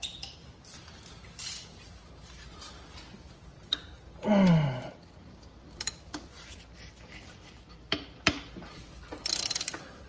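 Ratchet wrench clicking in short runs, with scattered knocks of the tool, as a bellhousing bolt between a Volkswagen engine and transmission is backed out. About four seconds in there is a brief falling tone, the loudest sound here.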